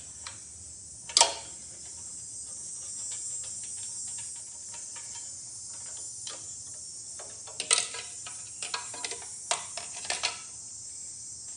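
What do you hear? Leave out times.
Small 10 mm ratcheting wrench clicking as it works a bolt loose.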